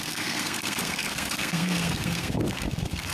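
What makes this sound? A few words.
duck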